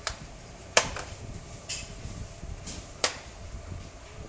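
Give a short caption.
Metal offset printing plate and press fittings rattling and clicking as the plate is pressed by hand onto the plate cylinder of a stopped offset press.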